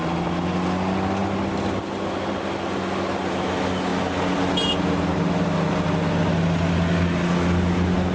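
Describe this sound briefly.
Engine of the vehicle carrying the camera running steadily while driving through town traffic.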